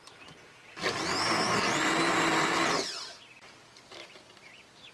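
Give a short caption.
Immersion blender puréeing cooked mandarins and sugar in a multicooker bowl.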